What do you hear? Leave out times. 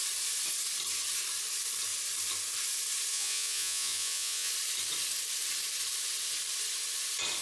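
Diced onions sizzling in hot oil in a stainless steel stockpot, softening as they fry.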